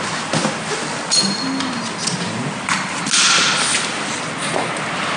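Scattered sharp clicks and knocks, a couple with a short metallic ring; the loudest is a single hard knock about three seconds in, ringing on briefly.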